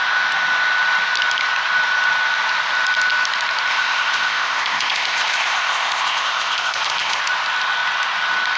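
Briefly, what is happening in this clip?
HO scale model double-stack freight cars rolling past on model track: a steady hiss of the small metal wheels on the rails, with scattered light clicks and a thin, steady high whine underneath.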